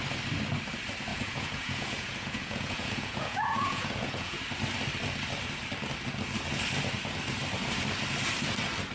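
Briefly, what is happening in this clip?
Ground fountain firework spraying sparks with a steady hiss and light crackling.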